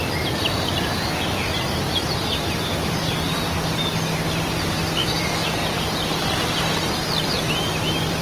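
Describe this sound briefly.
Distant birdsong: a steady stream of short, high chirps and trills, over a low hum that comes and goes.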